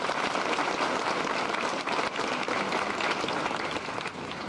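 Crowd applauding, a dense patter of many hands clapping that dies down near the end.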